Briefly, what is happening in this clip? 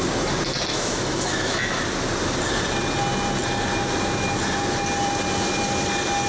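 Overhead bridge crane running while hoisting a heavy steam turbine casing: a loud, steady mechanical drone with a few light metallic clicks.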